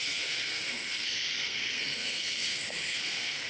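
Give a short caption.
Night insect chorus.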